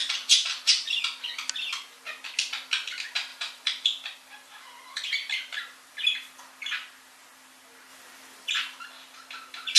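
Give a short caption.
Budgerigar chattering in a rapid run of short chirps and squawks.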